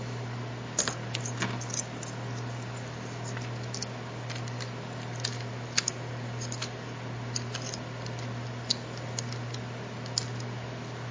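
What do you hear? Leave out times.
Small, sharp clicks and taps at irregular intervals as the parts of an opened computer mouse are handled and fitted: circuit board, scroll-wheel assembly and plastic shell. A steady low hum underlies them.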